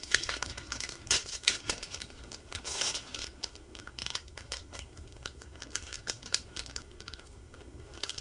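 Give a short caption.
Foil wrapper of an Upper Deck hockey card pack crinkling and tearing as it is ripped open by hand.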